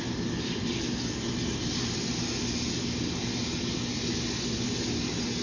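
Steady low hiss with a faint electrical hum underneath: room tone, with no distinct event.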